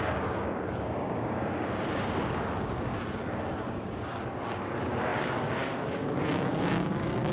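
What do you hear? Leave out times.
A fixed-wing aircraft flying past.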